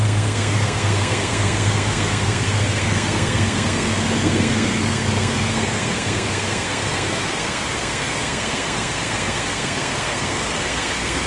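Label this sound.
motor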